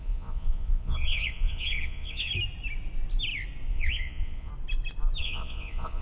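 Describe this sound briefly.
Morning bird chorus: many small birds chirping in quick, repeated high notes throughout.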